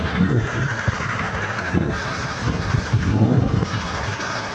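Farm tractor engine running steadily, with a few louder low rumbles.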